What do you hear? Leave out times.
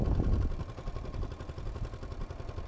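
Small outboard engine of an outrigger fishing boat running steadily under way.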